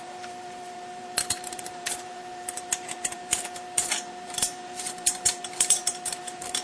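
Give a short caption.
Scattered metallic clicks and clinks of bolts and fasteners being handled and tightened as a steel adapter plate is bolted onto an engine stand's mounting head.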